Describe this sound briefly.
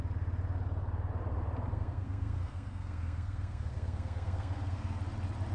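BMW motorcycle engine pulling away and accelerating.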